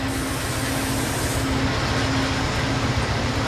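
Amtrak passenger cars passing close by at speed: a steady rush of wheels on rail with a low steady hum under it, growing slightly louder.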